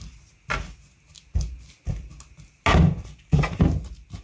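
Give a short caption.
A metal spoon stirring and scraping a crumbly cassava-starch dough in a plastic bowl.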